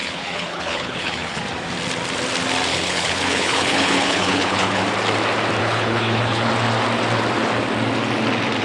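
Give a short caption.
A pack of racing trucks' turbocharged diesel engines running hard as they pass in close formation.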